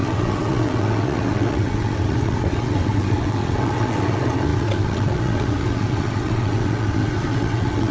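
A steady low hum, with a few faint soft taps as stacks of small paperback books are shifted about in a cardboard box.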